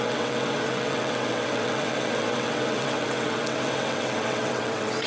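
A steady electrical hum in a quiet room, with one faint click near the end.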